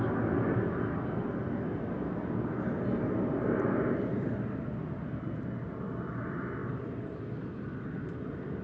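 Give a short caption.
Jet noise from a Boeing 737-400's two CFM56-3 turbofan engines as the airliner flies overhead and away.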